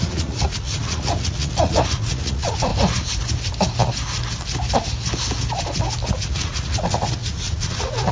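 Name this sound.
dog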